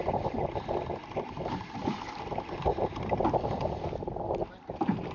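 Spinning reel cranked steadily, a fast whirring rattle from its gears and rotor as line is wound in with a small fish on. It pauses briefly near the end. Wind buffets the microphone underneath.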